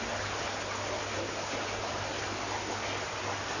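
Steady rush of hot-spring water running into an outdoor rock bath.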